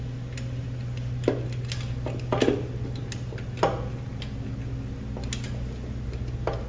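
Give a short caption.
Scattered light metallic clicks and taps, about five at uneven intervals, as a Subaru Lineartronic CVT's aluminium valve body is handled and worked into place against the transmission case. A steady low hum runs underneath.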